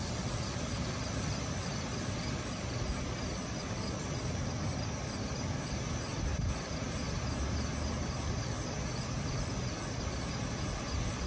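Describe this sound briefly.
Night insects chirping in a steady, even rhythm over a constant low outdoor rumble.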